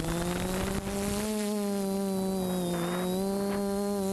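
FPV multirotor drone's electric motors and propellers whining under throttle as it lifts off and climbs, heard from the onboard camera. The pitch rises steadily for about a second and a half, then holds level with a slight dip about three seconds in.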